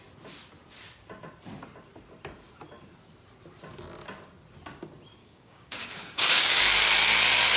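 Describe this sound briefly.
Electric jigsaw cutting a wooden board. After quiet handling sounds.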